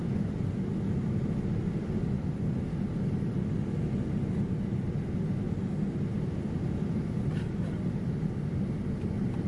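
Steady low roar inside an airliner cabin, the engines and airflow running evenly throughout.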